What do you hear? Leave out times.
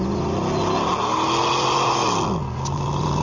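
Hummer H2's V8 engine revving under load as the SUV ploughs through deep snow.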